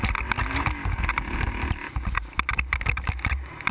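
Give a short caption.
ATV engine running under way on a dirt trail, its pitch rising and falling again and again as the throttle is opened and eased. A constant low rumble and dense rattling over the rough ground run underneath.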